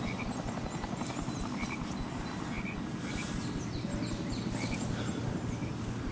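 Woodland ambience: short high chirps from small animals repeat about once or twice a second over a steady low rumble.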